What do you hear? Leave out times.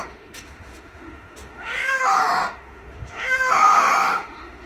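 An injured cat meowing over and over.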